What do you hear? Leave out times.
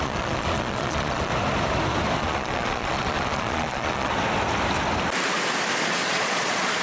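Steady rushing of a river flowing past, together with the whir of a small camp stove's battery-powered fan.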